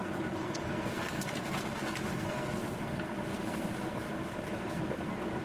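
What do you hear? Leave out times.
Clear plastic bag crinkling and crackling as it is handled, over the steady hum of the car's air conditioning.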